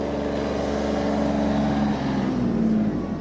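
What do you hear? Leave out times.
A motor vehicle's engine running steadily and growing louder as it approaches.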